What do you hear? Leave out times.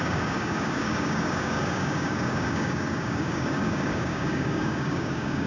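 Ten-wheeler truck's diesel engine running steadily on the move, heard from the cab, with road and wind noise.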